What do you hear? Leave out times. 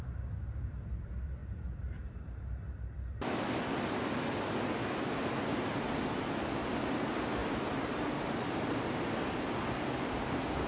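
Floodwater rushing down a street, a steady, even rush of water.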